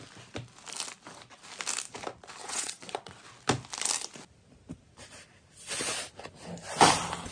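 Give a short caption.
Hands squishing, pressing and kneading slime, making irregular sticky clicks and crackles.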